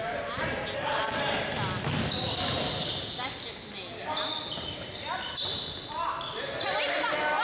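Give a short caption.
Basketball game in a gym: a ball bouncing on the hardwood floor, with indistinct voices from players and spectators, all echoing in the large hall.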